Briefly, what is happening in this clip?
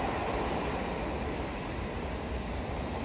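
Passenger train approaching out of a tunnel and running past the platform, a steady rushing rumble of wheels on rails.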